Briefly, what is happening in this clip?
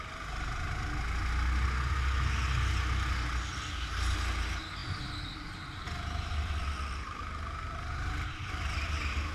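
Go-kart engine running hard, heard close up from the kart itself, its pitch rising and falling with the throttle through the corners, over a heavy low rumble that swells and fades.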